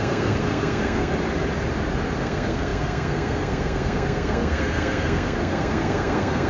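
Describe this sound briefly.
Large diesel coach bus idling in its bay, a steady low engine hum with no revving.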